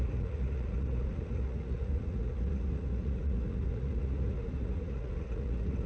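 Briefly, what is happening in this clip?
Xiaomi Mi Scooter Pro 2 electric scooter riding along an asphalt road: a steady low rumble of tyres and wind, with a constant hum running through it.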